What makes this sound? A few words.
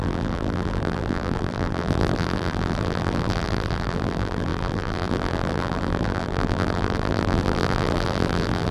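motorcycle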